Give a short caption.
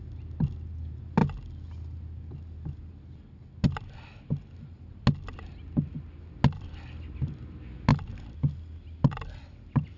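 Adze chopping into the outside of a log dugout canoe hull to hew down a bulge.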